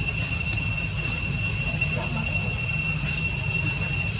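Insects shrilling outdoors in one steady, unbroken high tone, with a low rumble underneath.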